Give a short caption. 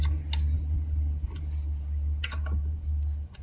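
Metal hex key seating in and turning the front disc brake caliper mounting bolts: a few sharp, irregular metallic clicks over a steady low hum.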